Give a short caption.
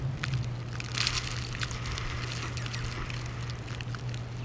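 Blizzard gusts driving snow against the camera.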